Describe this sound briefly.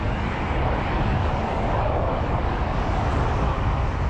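Steady wind rush buffeting the microphone while riding a road bicycle at speed, a dense low rumble with no break.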